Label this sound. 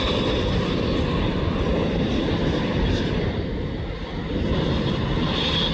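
jet engine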